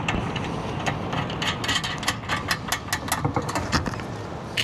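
Quick, irregular metallic clicks and clinks as steel bolts and nuts are fitted through the stamped steel rails and legs of a workbench frame.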